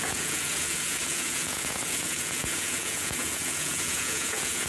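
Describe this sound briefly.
Sliced chicken and chopped garlic sizzling steadily in hot oil in a pan, while a wooden spatula stirs them.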